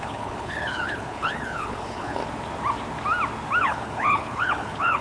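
A one-week-old Boston Terrier puppy whimpering in short, high squeaks that rise and fall. There are a few squeaks at first, then a quick run of about two a second in the second half.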